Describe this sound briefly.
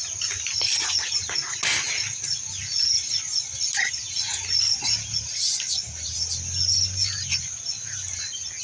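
Axe splitting firewood.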